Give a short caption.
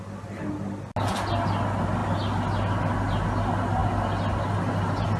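A small wire whisk stirring through dry flour in a glass bowl, a soft scratchy sound, with birds chirping faintly over a steady low hum.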